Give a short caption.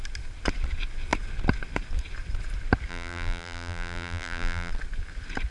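Mountain bike ridden fast down a dirt forest trail, heard from a camera on the bike: low wind rumble on the microphone, with frequent sharp clicks and rattles as the bike jolts over bumps, over a steady faint high buzz.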